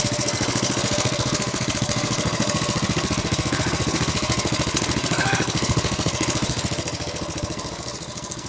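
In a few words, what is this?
ATV engine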